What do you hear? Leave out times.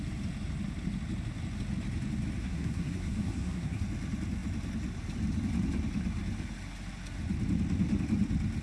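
Engine of an amphibious Truxor reed cutter running steadily as it drives through canal water, with water churning at its stern.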